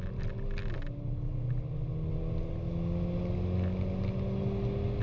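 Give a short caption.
Mercedes-AMG A45's turbocharged 2.0-litre four-cylinder heard inside the cabin under hard acceleration. The engine note climbs and drops sharply at each upshift, several times.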